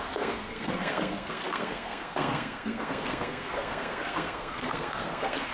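Water splashing and sloshing around small wooden rowing boats as oars dip and pull, with irregular small splashes and drips, inside a low cave tunnel.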